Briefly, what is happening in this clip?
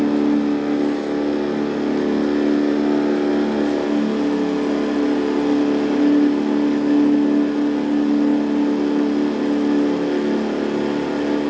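A boat's outboard motor running steadily at a constant speed, giving an even hum that neither rises nor falls.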